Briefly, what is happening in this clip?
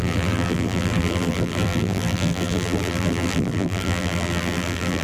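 Motorcycle being ridden at a steady speed: engine running with a constant low hum, mixed with wind and road noise.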